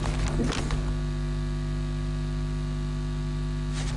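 Steady electrical mains hum in the audio, with a few soft clicks and rustles of a newspaper being handled in the first second.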